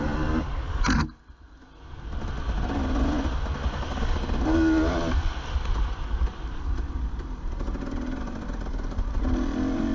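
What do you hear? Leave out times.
Dirt bike engine being ridden hard, revving up and falling back again and again as the throttle is worked over rough ground.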